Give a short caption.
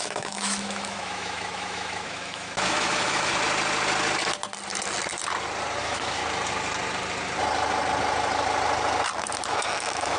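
Plastic toy trucks cracking and snapping under a slowly rolling car tyre, several crushes in a row, each a quick cluster of sharp cracks. The car's engine runs steadily underneath, cutting abruptly between clips.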